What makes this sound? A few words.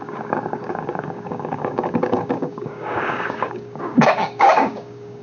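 dab rig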